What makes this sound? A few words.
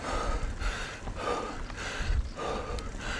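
breathing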